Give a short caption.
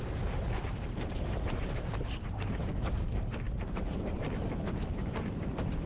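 Snowplow pickup truck running steadily with heavy wind noise, a dense rushing rumble with many small clicks.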